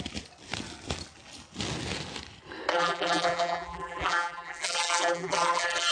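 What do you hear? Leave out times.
Metal spatula scraping and knocking against a metal wok as the last of a cooked Malabar spinach and potato curry is scraped out into a steel bowl. A few light clinks first.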